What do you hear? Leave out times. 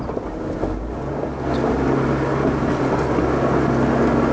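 Off-road 4x4's engine running steadily as it crawls up a rutted dirt trail.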